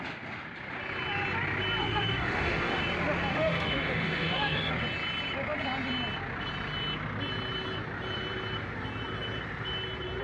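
Reversing alarm of a JCB backhoe loader beeping steadily, about one and a half beeps a second, over the machine's diesel engine, which runs harder for the first few seconds while it works the bucket on a demolished sheet-metal shed. Voices of onlookers underneath.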